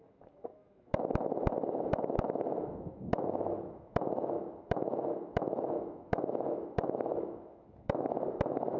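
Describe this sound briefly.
Competition pistol fired in quick strings of shots, from a pair up to about six in a row, with short pauses between strings.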